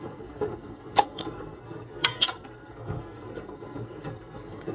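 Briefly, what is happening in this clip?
Water heating toward a boil in a stainless saucepan on an induction hob: a steady low rumble with bubbling crackle and a few sharp clicks from the pot.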